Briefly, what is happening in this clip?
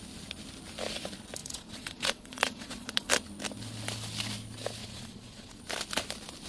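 A utility knife slits the packing tape and plastic wrap on a parcel while the plastic and bubble wrap are pulled apart, with irregular sharp crackles and scratchy crinkling.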